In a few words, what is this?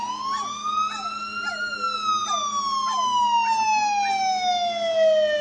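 siren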